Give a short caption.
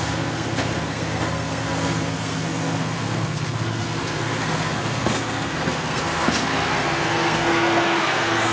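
Class 55 Deltic diesel locomotive's Napier Deltic engines running as it draws slowly into the platform.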